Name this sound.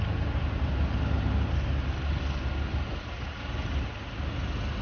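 vehicle engine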